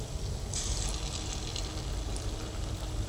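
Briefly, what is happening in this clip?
Taler bora (palm-fruit and semolina batter fritters) deep-frying in hot oil in an aluminium karai: steady bubbling over a low rumble.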